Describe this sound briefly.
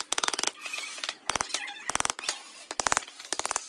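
Wooden mallet knocking a steel chisel into a pine beam to chop out a mortise, in irregular sharp strikes with quieter chisel paring between.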